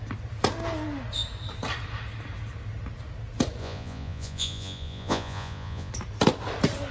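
Tennis rally on an indoor court: sharp racket-on-ball strikes and ball bounces about every one to two seconds, with a couple of short high sneaker squeaks, over a steady low hum.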